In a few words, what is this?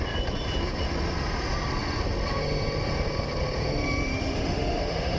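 race car engine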